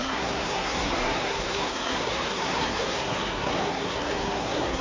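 Steady wind and surf noise: wind rumbling on the microphone over the wash of breaking waves.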